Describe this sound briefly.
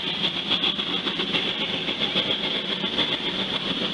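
Steady running noise of a steam-hauled passenger train in motion, heard from aboard one of its cars, with a constant high hiss over the rumble and clatter.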